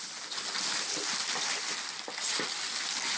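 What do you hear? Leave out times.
Clear plastic sheet crinkling and rustling as ferrets scrabble on and under it, with irregular small clicks and patter across the wooden floor.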